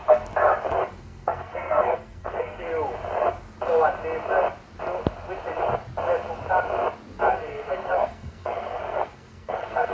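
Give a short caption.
A station's voice coming in over a 2-metre VHF FM transceiver's speaker, thin and narrow-sounding, talking in phrases with short gaps and ending in a couple of brief clipped bursts.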